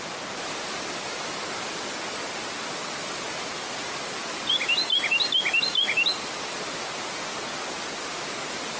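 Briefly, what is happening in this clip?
Steady rush of river water pouring over a dam weir into rapids.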